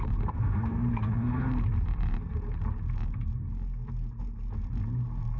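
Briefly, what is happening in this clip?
Rally car engine heard from inside the stripped, caged cabin, driven hard at high revs, its pitch rising again and again as it pulls.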